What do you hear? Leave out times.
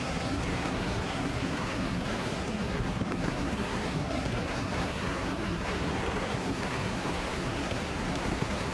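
Loud, steady wind rushing over the microphone of a camera in a moving road vehicle, mixed with the vehicle's road and engine noise.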